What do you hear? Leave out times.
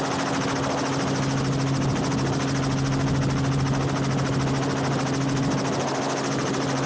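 Helicopter running steadily in flight, heard from aboard the aircraft: a constant low two-note hum from the engine and rotors over a rushing noise.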